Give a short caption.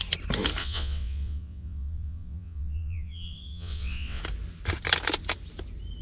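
Plastic tackle packaging crinkling and clicking as it is handled and set down, in three bunches, with short high bird chirps in between and a steady low rumble underneath.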